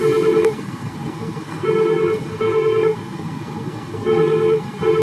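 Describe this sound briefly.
Desk phone ringing in double rings.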